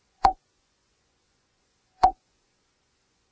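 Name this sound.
click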